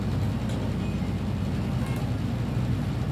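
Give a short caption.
City bus engine idling steadily at a stop: a continuous low rumble.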